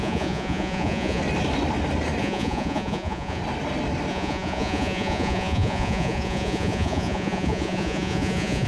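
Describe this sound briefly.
Freight cars of a CSX freight train rolling past: covered hoppers, bulkhead flatcars and boxcars, their steel wheels running on the rails in a steady, loud rumble and rattle.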